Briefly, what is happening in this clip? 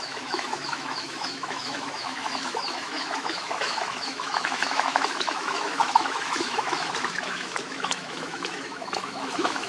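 Dogs wading and splashing through shallow muddy rainwater.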